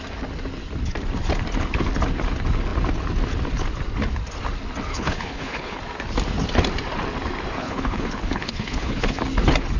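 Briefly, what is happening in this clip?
Mountain bike ridden down a rough dirt trail. Wind rushes steadily over the microphone, with the bike's rattle and clatter over rocks and roots and several sharp knocks along the way.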